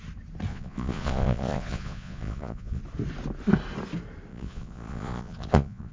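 Handling noise of a person shifting about in a car's driver's seat: scattered rustles and bumps, with one sharp knock a little before the end.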